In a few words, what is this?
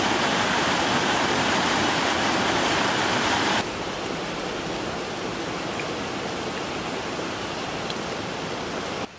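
river and rain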